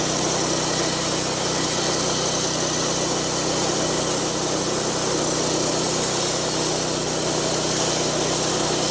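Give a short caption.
Homemade bandsaw sawmill driven by a 6.5-horsepower gas engine, running steadily under load as its band blade cuts lengthwise through a log.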